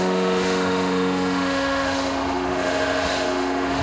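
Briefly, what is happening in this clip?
The ZDZ 80 single-cylinder two-stroke gasoline engine of a 33% RC CAP 232, turning a 26x10 prop, runs at a steady pitch in flight.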